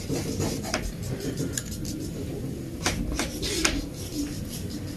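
Pencil lead scratching faintly on drawing paper in short strokes, a few near a second in and a quick run of them around three to four seconds in.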